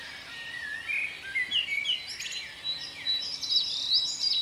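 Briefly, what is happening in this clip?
Dawn chorus of songbirds chirping.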